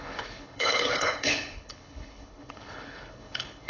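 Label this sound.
salad servers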